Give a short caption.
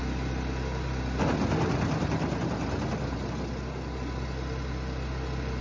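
Large gasoline-engined trailer-mounted wood chipper running steadily while branches are fed in and shredded, with noisier stretches of chipping over the engine's steady hum.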